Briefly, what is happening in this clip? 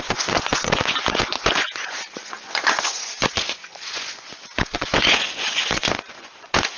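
Pushing through dense undergrowth: leaves and branches rustle and scrape against the camera while twigs crack, giving an irregular run of sharp snaps over a rustling hiss.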